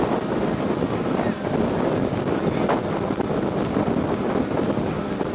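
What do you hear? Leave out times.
Wind rushing over the microphone on top of the steady drone of a Honda sport motorcycle's engine cruising at highway speed.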